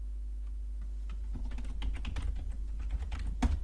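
Typing on a computer keyboard: a short run of keystrokes starting about one and a half seconds in, ending with one louder click, over a faint steady hum.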